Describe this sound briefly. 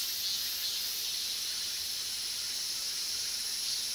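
A high-pitched chorus of summer insects.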